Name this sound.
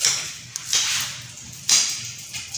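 knife cutting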